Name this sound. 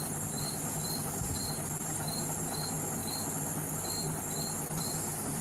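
cricket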